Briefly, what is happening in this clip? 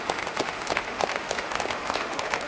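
Large crowd of football supporters clapping, dense and steady.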